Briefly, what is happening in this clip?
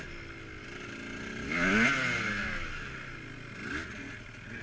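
Dirt bike engine being ridden, its pitch rising sharply in five or so bursts of throttle with steadier running between.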